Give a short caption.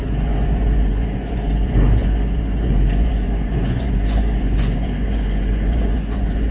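A steady low background rumble with a hum, and a few faint, scattered clicks and squishes from fingers mixing rice and curry on a metal plate.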